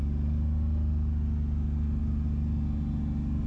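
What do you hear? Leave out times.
Hollow knocks and clatter of plastic poultry transport crates being handled and set into a utility vehicle's metal cargo bed.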